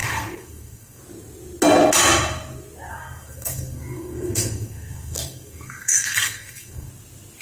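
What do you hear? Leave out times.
Eggs being cracked against the rim of a glass mixing bowl.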